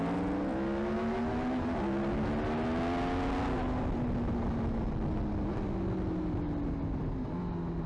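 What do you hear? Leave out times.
Aprilia Tuono V4R's V4 engine, heard onboard while riding.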